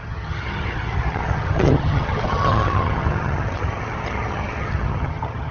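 A single loud thump about one and a half seconds in, over a steady low outdoor rumble.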